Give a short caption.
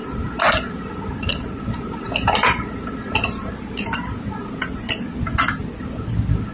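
Die-cast front-loader garbage truck model and its toy dumpster clicking and clacking as the lift arms are worked by hand.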